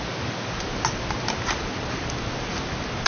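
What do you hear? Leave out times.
Light plastic clicks from a Blu-ray case as hands work a disc on its centre hub.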